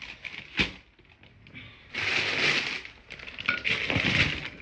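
A bag crinkling as it is handled, in two loud stretches of crackling rustle, after a short knock under a second in.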